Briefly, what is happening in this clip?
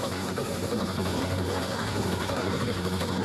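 Pneumatic micropile drilling rig boring into dolomite rock: steady, rapid percussive hammering over a running engine.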